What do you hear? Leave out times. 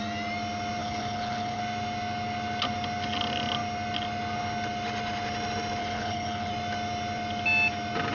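Title-card intro sound.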